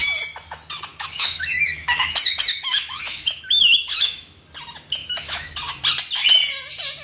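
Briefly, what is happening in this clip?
Indian ringneck parakeet squawking over and over in quick runs of harsh calls, some of them short rising sweeps.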